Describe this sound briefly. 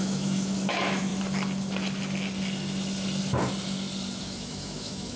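Butter sizzling as it melts in a hot stainless steel pot, over a steady low hum.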